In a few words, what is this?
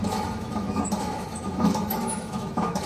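road vehicle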